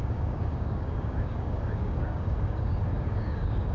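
Outdoor ambience: a steady low rumble of wind on the microphone, with a few faint, short bird chirps.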